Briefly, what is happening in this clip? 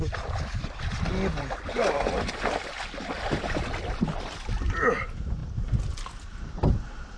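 A hooked bass splashing and thrashing at the water's surface as it is reeled in beside a boat.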